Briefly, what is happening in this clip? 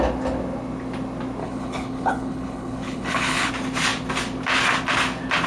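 Small metal tongs moving freshly fried French fries around on parchment paper.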